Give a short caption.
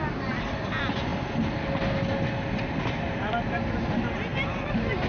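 Steady running noise of a passenger train rolling along the tracks, heard from inside the coach at an open barred window, with people's voices in the carriage over it.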